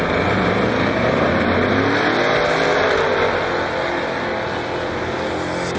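Two Mopar drag cars launching and accelerating hard down the drag strip, the engine note climbing in pitch as they pull away, then easing a little as they get further off.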